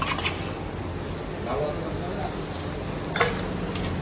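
A spoon beating eggs in a small metal tin, a quick run of clinks about eight a second that stops about half a second in. Then a steady sizzle of omelettes frying on a large flat griddle, with one sharp click about three and a half seconds in.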